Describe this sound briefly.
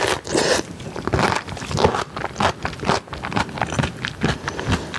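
Close-miked chewing of kimchi: many irregular wet, crunchy mouth clicks and smacks.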